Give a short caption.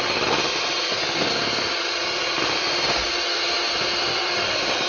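Electric hand mixer running steadily on its lowest speed setting, its beaters whisking pancake batter in a plastic bowl, with a constant motor whine.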